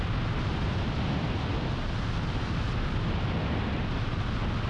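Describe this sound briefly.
Helicopter in flight: steady engine and rotor noise with a constant low drone underneath, unchanging throughout.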